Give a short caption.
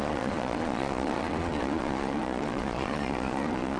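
CTA Blue Line rapid-transit car running at speed between stations, heard from inside the car: steady running noise of the wheels on the rails.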